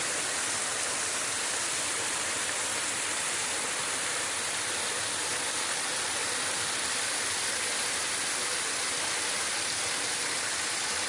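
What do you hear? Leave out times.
Waterfall rushing steadily: an even, unbroken hiss of falling water that holds the same level throughout.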